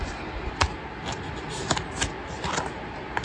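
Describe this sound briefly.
Crinkling and rustling of clear plastic card sleeves as photocards are handled and slid into them, with scattered light clicks and taps.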